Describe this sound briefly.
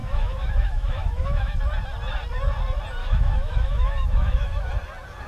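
A flock of geese flying over, honking continuously with many overlapping calls.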